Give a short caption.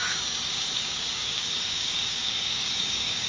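Long drag on a Hobo rebuildable dripping atomizer.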